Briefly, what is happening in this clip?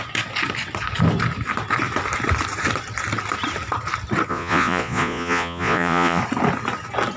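Potted plants being handled and loaded into a truck: rustling, crinkling and frequent clicks and knocks from the leaves, the plastic planter bags and their frames.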